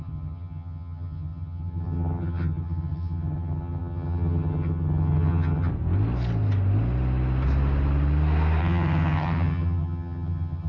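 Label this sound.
car engine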